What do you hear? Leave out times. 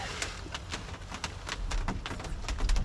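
Small knocks and clatter of coffee gear (a coffee can, a thermos and a canister) being handled and set down on a plastic cooler lid.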